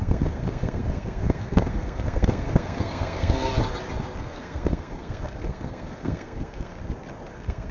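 Wind buffeting the microphone of a camera on a moving road bike, with a steady low rumble and frequent sharp knocks and rattles. A brief tone-like sound comes about three seconds in, and the noise eases off somewhat in the second half.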